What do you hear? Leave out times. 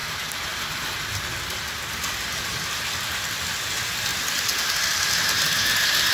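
Model trains running on the track: a steady hiss of small wheels on rail that grows louder as the cars pass close.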